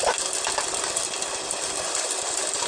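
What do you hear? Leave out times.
Breaded prawns deep-frying in a small rectangular pan of oil: a steady, loud sizzle broken by occasional sharp clicks.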